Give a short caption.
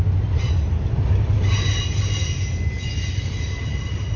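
Double-stack intermodal freight train rolling past with a steady low rumble of cars on the rails.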